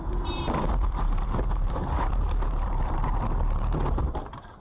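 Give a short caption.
A car driving, heard from inside on a dash camera.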